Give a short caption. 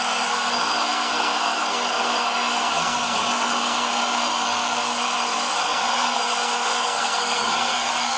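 CNC router spindle running while milling through 4 mm hard PVC sheet: a loud, steady whine over cutting noise.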